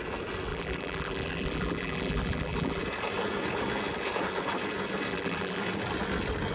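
Volcon Grunt electric motorcycle rolling slowly down a steep, rocky dirt track: a steady rumble of the chain-drive bike and tyres on loose gravel with a faint hum. A couple of louder knocks come about two and a half seconds in.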